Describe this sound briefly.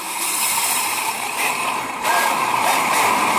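Traxxas X-Maxx RC monster truck running on circular saw-blade wheels across ice: the steel blade teeth scrape and hiss on the ice while the electric motor whines up and down with the throttle.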